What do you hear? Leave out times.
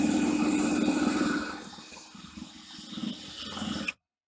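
Cordless drill running steadily at speed, boring a pilot hole up through a boat's deck into a stanchion base.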